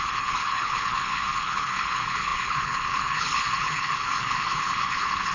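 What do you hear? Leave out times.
HO-scale 48 class diesel model locomotive running forward under DCC sound control: a steady mechanical running sound from the model and its small onboard sound speaker.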